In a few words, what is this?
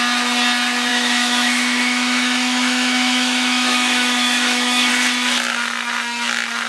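sander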